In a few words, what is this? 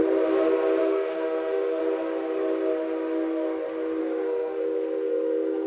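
steam whistle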